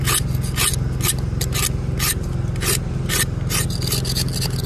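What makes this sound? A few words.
scraping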